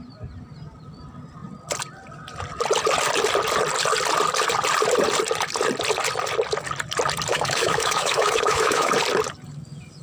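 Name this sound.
water splashing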